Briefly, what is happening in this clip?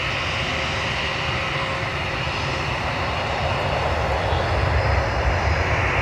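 Twin jet engines of an Airbus A320-family airliner on low final approach.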